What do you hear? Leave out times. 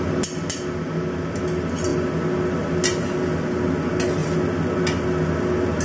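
Metal spatula and tongs clinking and scraping against a stainless steel wok as rice vermicelli is stir-fried, with scattered irregular clinks over a steady hum with a low held tone.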